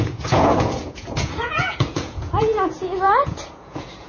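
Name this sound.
football kick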